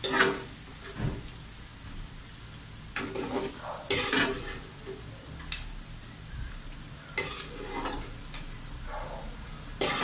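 A metal spatula and a wire-mesh strainer scraping and clinking against a steel wok as fried banana chips are scooped out of the oil, a string of separate scrapes with the loudest about half a second in. A faint sizzle of the hot oil runs underneath.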